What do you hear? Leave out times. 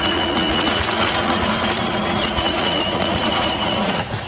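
DeWalt cordless right-angle drill boring through wood, its motor whining steadily under load.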